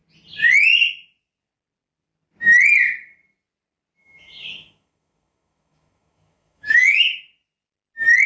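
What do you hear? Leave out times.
Black-capped lory calling.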